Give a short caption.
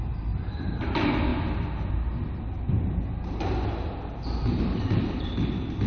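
Squash rally on a hardwood court: sharp hits of the ball off rackets and walls, echoing in the enclosed court.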